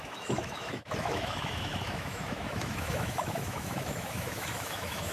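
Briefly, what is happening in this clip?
River water flowing.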